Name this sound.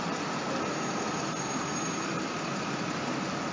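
street ambience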